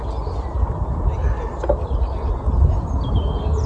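Outdoor ambience: wind buffeting the microphone as a low, uneven rumble, with a light click about two seconds in and a few faint bird chirps near the end.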